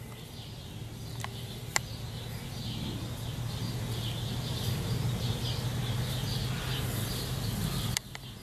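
Background ambience: a steady low hum with small birds chirping faintly and a few sharp clicks.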